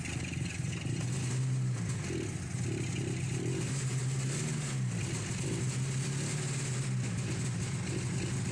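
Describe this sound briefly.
Vintage Polaris Indy snowmobile's two-stroke engine firing up on starting fluid sprayed into its carburettors.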